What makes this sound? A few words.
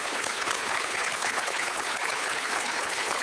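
applause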